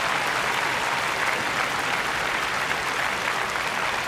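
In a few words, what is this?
crowd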